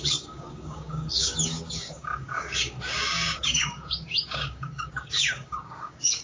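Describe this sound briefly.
Birds chirping: many short, high, quickly gliding calls throughout, over a low steady hum.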